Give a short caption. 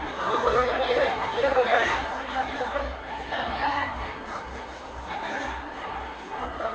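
Indistinct chatter of several people talking at once.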